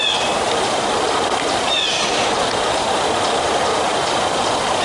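A wild bird calling three times, short calls about two seconds apart, over a steady background hiss, with a few faint ticks between the calls.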